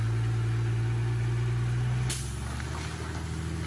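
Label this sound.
diesel engine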